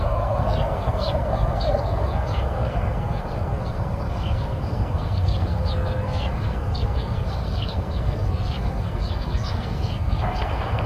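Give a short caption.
Distant outdoor background: a steady low rumble of far-off traffic.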